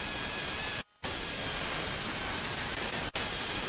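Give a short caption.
Pneumatic needle scaler chattering as it knocks paint and rust scale off the cast-iron base of a Bridgeport milling machine.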